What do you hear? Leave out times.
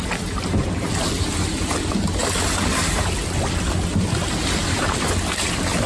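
Water lapping around moored gondolas, with wind buffeting the microphone in a steady low rumble.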